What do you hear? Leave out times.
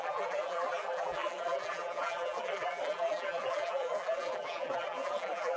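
A large pack of dogs barking all at once, a loud, dense chorus that never lets up. This is alarm barking set off by a stranger's arrival.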